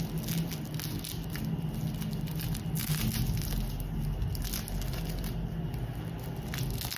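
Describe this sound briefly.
Clear protective plastic film being peeled off a steel watch bracelet and case: intermittent crinkling and tearing crackles.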